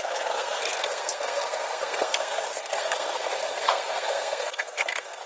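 Ratchet running in the brake caliper's guide pin bolts: a steady, rapid rattle of clicks, with a few sharper clicks near the end.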